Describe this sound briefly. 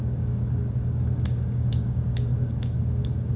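Clear slime being handled in and tipped out of a small plastic tub: scattered sticky clicks and crackles from the slime and the flexed plastic container, over a steady low hum.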